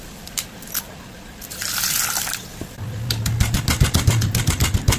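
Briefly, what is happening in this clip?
Chalk being crushed in several short clips: dense, rapid crackling and crunching as the chalk crumbles, first squeezed by hand.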